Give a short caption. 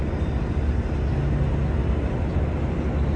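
Outdoor ambience.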